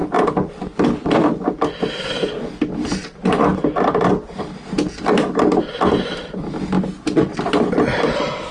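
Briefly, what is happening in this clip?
Irregular small clicks, taps and scrapes of two hand drivers working on the collet at the motor's drive shaft inside a plastic RC boat hull, as the collet is tightened.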